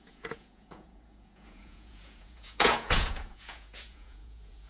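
Kitchen cupboard doors being handled: a few light clicks, then two loud knocks close together about three seconds in, followed by softer knocks.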